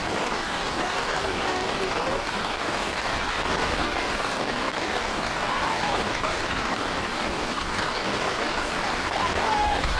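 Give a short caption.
Heavy rain falling steadily, a dense even hiss.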